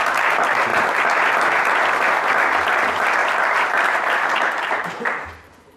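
Audience and panel applauding, a dense spell of clapping that fades out near the end.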